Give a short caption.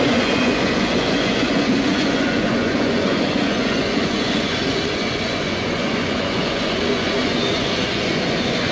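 Freight train of autorack cars rolling past: steady loud wheel-on-rail rumble and clatter with faint high squealing from the wheels.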